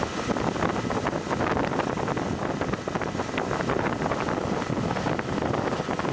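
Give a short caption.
Small fishing boat under way at speed: a steady engine drone mixed with water spraying off the hull and wind buffeting the microphone.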